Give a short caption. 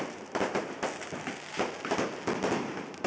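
Fire-lion fireworks going off close by: a rapid, irregular string of sharp bangs over constant crackling.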